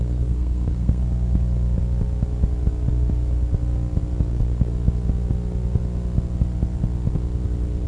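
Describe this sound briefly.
Steady electrical mains-type hum with a stack of even overtones and a faint, constant crackle. No live sound from the filmed scene comes through.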